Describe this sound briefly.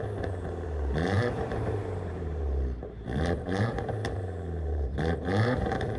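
Vauxhall Corsa VXR's 1.6-litre turbocharged four-cylinder idling.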